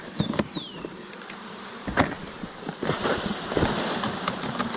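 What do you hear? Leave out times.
A honeybee swarm buzzing as it is shaken out of a plastic tote onto a plywood board, with several sharp knocks as the tote is handled and jarred to dislodge the bees.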